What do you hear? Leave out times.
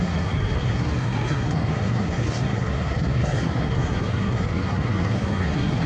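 Parade vehicles, a pickup towing a boat trailer among them, creeping past at walking pace.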